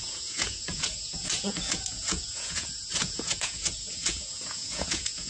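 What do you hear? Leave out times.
Insects calling in a steady high drone.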